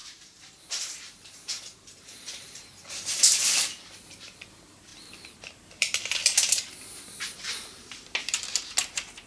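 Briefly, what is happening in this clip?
Steel tape measure handled against a wooden speaker cabinet: short scraping swishes and scattered sharp clicks.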